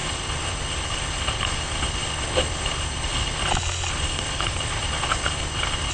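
Clock radio giving a steady electrical hum and hiss, with scattered crackles and clicks; the strongest click comes just after the start.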